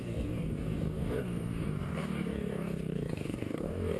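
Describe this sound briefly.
KTM SX-F four-stroke motocross bike's engine, heard from a camera mounted on the bike, revving up and down over and over as it is raced around the track. There are short dips where the throttle is chopped, and wind and track noise run beneath it.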